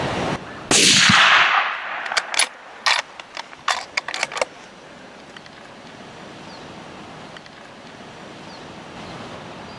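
A single loud gunshot from a hunting gun about a second in, fading away over about a second. It is followed by a quick run of about seven sharp clicks and knocks, then faint outdoor background.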